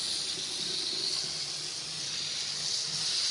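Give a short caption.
Vacuum cleaner running, its bare metal wand sucking pine needles off a wooden floor: a steady, high rushing noise.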